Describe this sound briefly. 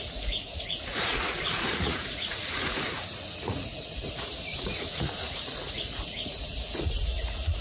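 A steady, high-pitched chorus of insects, with scattered soft clicks and knocks.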